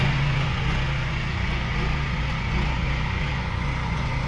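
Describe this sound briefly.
Small petrol engine running steadily on a Wagner HC 970G airless sprayer, driving its pump as it draws bitumen waterproofing from the bucket.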